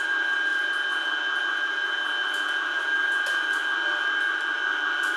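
Kuvings vertical slow juicer running with its frozen-dessert kit, pressing frozen banana into ice cream: a steady motor whine with a high tone held throughout.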